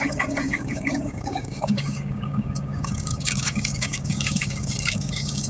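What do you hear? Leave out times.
Heavy machine engine idling, a steady low hum, with scattered faint clicks and taps over it.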